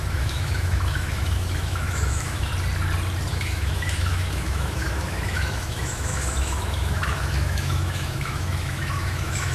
water evacuation tunel, resonance concrete structure